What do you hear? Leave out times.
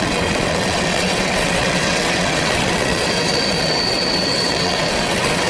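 Covered hopper cars of a freight grain train rolling past on steel rails, a steady loud rolling noise of wheels on track.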